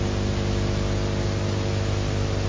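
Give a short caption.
Steady electrical hum with a constant hiss underneath: noise from the transfer of a silent film, with no other sound.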